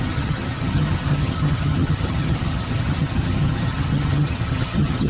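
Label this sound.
insect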